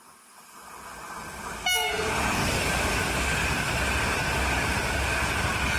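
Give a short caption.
Alstom Pendolino ED250 electric high-speed train passing through the station.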